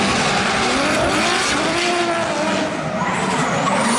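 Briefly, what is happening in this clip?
Two drift cars, a Nissan and a BMW, running in tandem: their engines rev up and down again and again at high rpm, with continuous tyre squeal and skidding.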